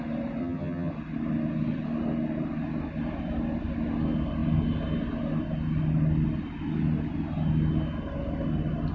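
Steady low drone of a large container ship's engines and machinery as the ship passes close by, with a deep hum that swells and eases several times.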